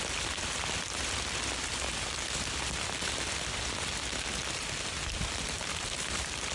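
Rain falling on wet leaf litter and trees: an even hiss with scattered drop ticks.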